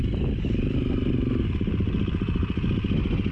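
Trail motorcycle engines running steadily, one bike riding up the lane and drawing closer.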